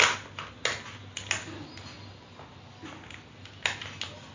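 Baby spluttering porridge out of her mouth: a few short, sharp sprays and smacks in the first second and a half, then one more near the end.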